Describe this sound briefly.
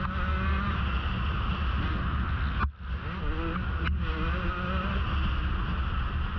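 Two-stroke KTM XC-W 150 dirt bike engine running at high revs, heard close from the rider's helmet, its pitch rising and falling with the throttle.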